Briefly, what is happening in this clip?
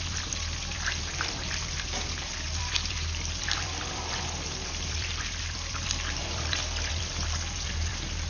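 Stuffed squid frying in shallow oil in a pan: a steady sizzle with scattered pops and crackles, over a low steady hum.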